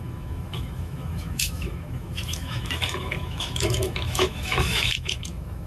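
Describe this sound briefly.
A steady low hum of the space station's cabin ventilation, with scattered light clicks and rustles of handling close to the microphone.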